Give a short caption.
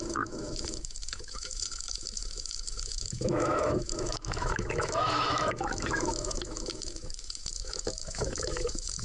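Water sloshing and gurgling around a camera held underwater, coming in uneven surges for most of the time.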